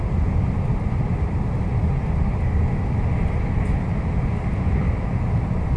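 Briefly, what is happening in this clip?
Running noise of a Puyuma express train (a TEMU2000 tilting electric multiple unit) at speed, heard inside the carriage: a steady low rumble of wheels on rail with a few faint clicks.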